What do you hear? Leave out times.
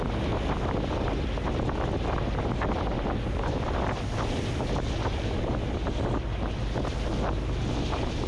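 Wind buffeting the microphone over a steady rush of water and deep noise from a ferry under way at sea.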